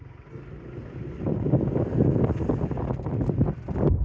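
Motorbike riding along a road with wind buffeting the microphone, swelling louder about one and a half seconds in, and a sharp knock near the end.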